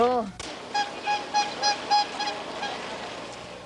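A rapid, evenly spaced series of about seven or eight short honks, roughly three a second, fading away near the end.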